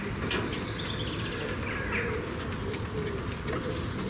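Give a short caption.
Small birds chirping in the background over a steady low noise bed, with a few sharp ticks scattered through.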